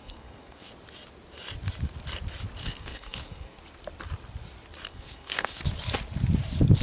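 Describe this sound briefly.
Scales being scraped off a large rohu fish against a fixed boti blade: quick, irregular scratchy strokes, often in rapid runs.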